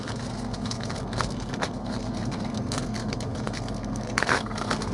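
Plastic wrapping crinkling and crackling in the hands, in small irregular rustles with a louder burst about four and a half seconds in: cheese being unwrapped for a sandwich.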